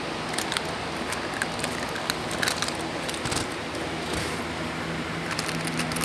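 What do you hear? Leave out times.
A Shih Tzu chewing and tugging at a packaging wrapper, with irregular crinkling and crackling clicks.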